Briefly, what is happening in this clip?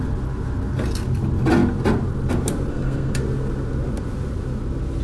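Wooden furniture panel being lifted and shifted by hand: scattered wood knocks, creaks and rubbing.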